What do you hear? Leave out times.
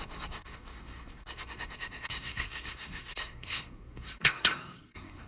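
Scone dough preparation. First a steady hiss with some taps as flour is shaken through a stainless-steel mesh sieve.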